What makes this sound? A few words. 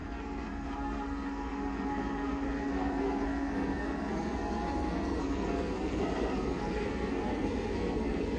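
diesel locomotive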